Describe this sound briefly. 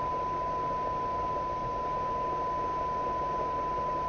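Steady 1 kHz test tone from the signal generator, demodulated by an FM CB radio receiver and heard from its loudspeaker, mixed with a constant hiss of receiver noise: a weak signal being set to the 12 dB SINAD point while the IF stages are aligned.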